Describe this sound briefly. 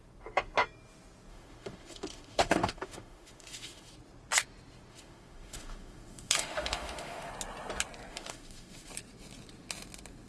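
Scattered small clicks, taps and rustles of hands handling a folding pocket stove, foil and a solid fuel tablet on a wooden table.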